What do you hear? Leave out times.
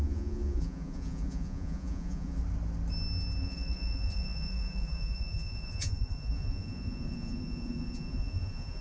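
Race car engine heard from inside the stripped, caged cabin, running at low road speed.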